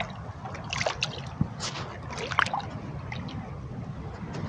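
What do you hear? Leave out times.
Shallow water sloshing and trickling, with scattered brief splashes, stirred by someone wading through it.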